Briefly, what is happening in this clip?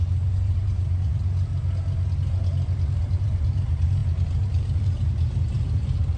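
1963 Ford Falcon's engine idling steadily.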